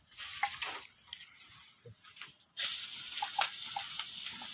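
Chopped aromatics going into hot oil in a wok: a few light knocks and scrapes, then about two and a half seconds in a sudden, loud, steady sizzle as they hit the oil.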